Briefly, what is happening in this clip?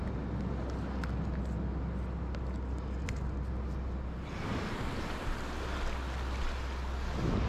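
Wind buffeting the microphone over the wash of sea water against rocks.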